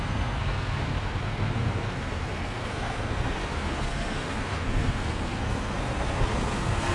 Street Scene - After The Rain - Moderate Traffic & Wet Road
Recorded with a - Zoom 4n pro - (during and) after the rain in the middle of the city.
cars, city, field-recording, rain, road, street, traffic